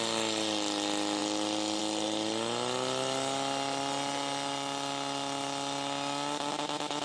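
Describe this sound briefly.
Portable fire pump's engine revving up in two or three steps to high speed and running there while it drives water through the hose lines to the target nozzles.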